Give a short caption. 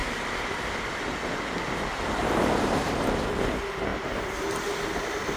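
Bluetran Lightning electric scooter running at speed: a steady motor whine over road and wind noise.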